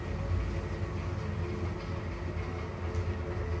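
Schindler 3300 elevator car travelling upward between floors, heard from inside the cab: a steady low rumble of the car running in the shaft.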